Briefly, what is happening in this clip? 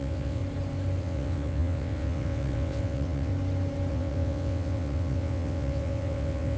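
River cruise boat's engine running at a steady pace, a constant low hum with steady higher tones above it that never change in pitch.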